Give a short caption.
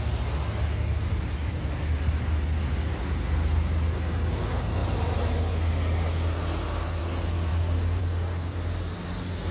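Road traffic: vehicle engines and tyres.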